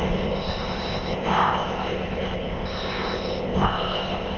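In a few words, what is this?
aircraft engine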